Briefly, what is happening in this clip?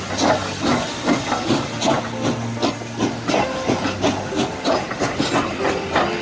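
Soviet class L steam locomotive (Л-2180) pulling away.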